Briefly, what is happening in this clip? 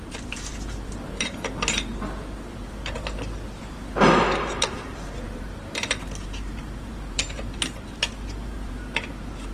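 Metal tools and brake-chamber hardware clinking and tapping irregularly during work on a semi-trailer's brake.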